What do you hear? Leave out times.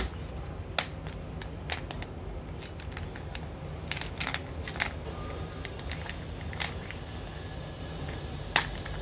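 Hands handling a plastic supplement bottle and picking at its printed seal: irregular small clicks, taps and crinkles of plastic and seal material, over a steady low hum.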